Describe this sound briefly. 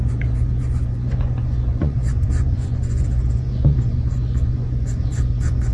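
2B graphite pencil sketching on paper: many short scratching strokes, over a steady low hum.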